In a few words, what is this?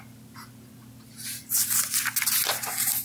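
paper pages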